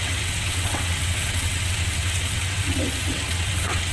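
Masala gravy with eggs sizzling steadily in a kadai on a gas stove, over a low steady hum.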